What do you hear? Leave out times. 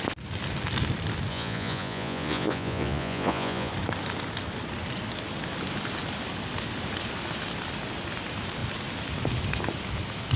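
Open fire burning through dry crop stubble and brush: a steady hiss of flames with scattered sharp crackles and pops.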